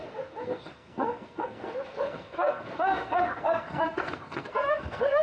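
A dog barking and yelping in a fast run of short, high-pitched barks, about three a second. The barks are fainter at first and grow louder about two and a half seconds in.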